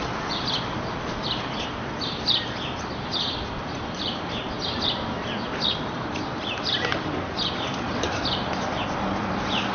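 A small bird chirping over and over, short high chirps that slide downward, about two a second, over a steady outdoor background hum.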